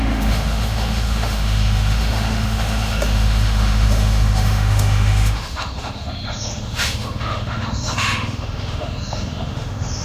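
A steady low hum cuts off suddenly about halfway through. Birds then chirp in short, repeated high calls.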